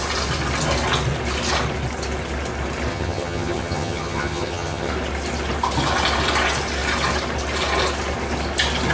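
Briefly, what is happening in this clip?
Tomato-based fish soup simmering in a pan.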